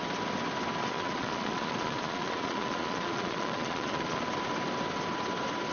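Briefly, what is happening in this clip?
Military helicopter in flight, heard from inside the cabin: a loud, steady rotor and engine noise with a constant whine.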